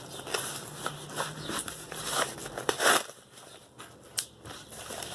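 Mailing envelope handled and crinkled, with scattered rustles and crackles and a louder rustle about two and a half seconds in.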